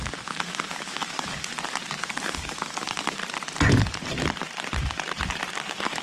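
Steady rain pattering on a wet wooden deck, many fine drops ticking. About four seconds in, a louder thump with a brief rustle stands out above the rain.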